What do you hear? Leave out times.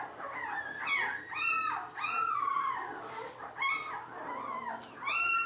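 A litter of nine-day-old Labrador retriever puppies squealing and whimpering, many short high cries overlapping one another.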